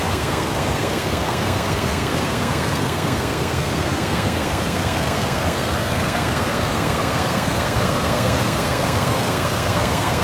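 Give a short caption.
Asama Otaki waterfall.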